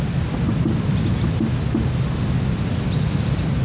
Wigierski Park Narodowy, Piertanie, Krasnopol, Polen - Piertanie, Wigierski Park Narodowy, Suwałki - woodpecker near a clearing
Piertanie, Wigierski Park Narodowy, Suwałki - woodpecker near a clearing. Forest ambience, birds and crickets. [I used Olympus LS-11 for recording]